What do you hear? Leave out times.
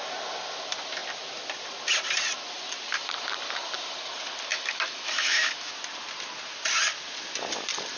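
Cordless DeWalt driver running in a string of short bursts as it backs screws out of a car trim panel, with clicks and scrapes of plastic and metal in between.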